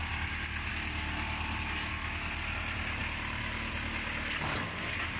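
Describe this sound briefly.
YMPJ 218 drum wood chipper (160 kW) running under load, its drum cutting a log into chips: a steady low hum under a dense hiss of chipping.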